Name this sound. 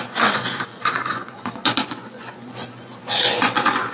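socket driver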